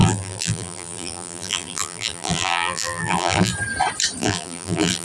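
Irregular light clicks and taps of a spoon on a plastic plate and of shrimp being peeled by hand at the table, spaced unevenly. A rooster's crow tails off at the very start.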